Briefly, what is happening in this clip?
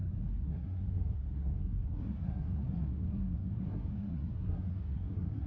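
A boat engine running steadily, a low even hum, with wash of water and wind over it.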